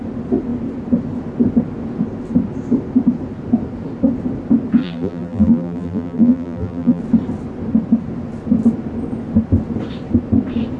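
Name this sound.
fireworks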